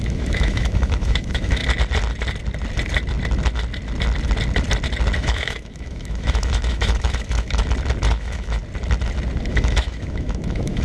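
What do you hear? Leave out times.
Wind buffeting the microphone of a camera on a moving bicycle, with tyre and road rumble and rattle from bumps. A faint steady high whine runs underneath.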